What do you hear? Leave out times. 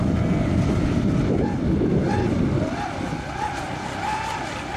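Radio-controlled model racing catamarans running flat out across the water, their motors making a high whine that wavers in pitch as they turn.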